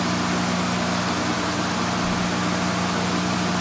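Steady low machine hum with an even hiss behind it, unchanging throughout, with no other event.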